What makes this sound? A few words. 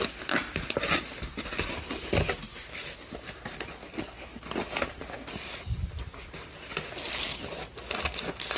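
plastic wrapper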